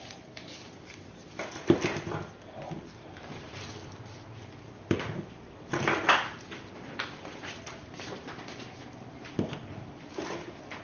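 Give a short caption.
Plastic caps being fitted onto small spice shaker bottles by gloved hands, with rustling from the plastic bag of caps: a handful of short clicks and rustles spread out, with quiet between.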